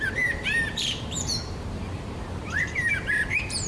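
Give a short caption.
Male common blackbird singing.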